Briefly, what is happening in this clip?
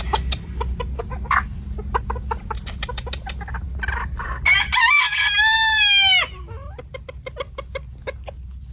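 Backyard chickens clucking amid many quick clicks.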